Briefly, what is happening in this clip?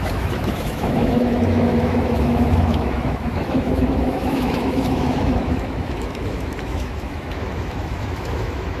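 Wind rumbling on the microphone beside a fast-flowing river.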